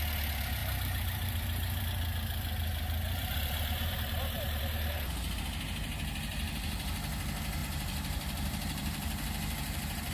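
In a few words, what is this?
car engine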